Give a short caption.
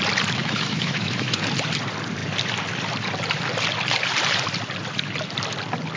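Wind rumbling on the microphone over water splashing and washing along a canoe's hull as it is paddled through choppy lake water.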